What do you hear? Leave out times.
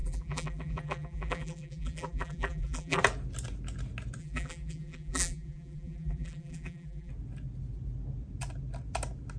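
Plastic fan-motor housing and small hand tools being handled: irregular light clicks and taps, with a few sharper knocks spread through, over a faint steady low hum.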